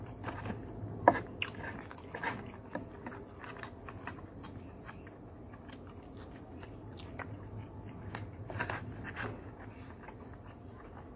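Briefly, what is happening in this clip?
Close-up chewing and biting of a lunch box of rice and stir-fried vegetables, with scattered sharp clicks of a spoon against the food and container.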